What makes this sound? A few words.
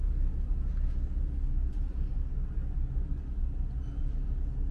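ship engine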